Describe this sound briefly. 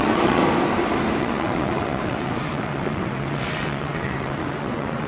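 Alstom AS-2002 metro train pulling out of the station and running away down the line.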